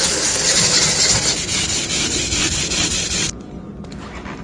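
Steady scratchy rubbing noise from hand work on a small part at a workbench, cutting off abruptly a little over three seconds in.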